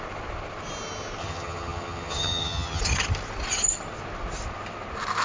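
Kittens mewing in a plastic pet carrier, two high-pitched meows, the second louder. About two and a half to three and a half seconds in, the carrier's wire door clicks and rattles as it is opened by hand, and a brief rustling burst follows near the end.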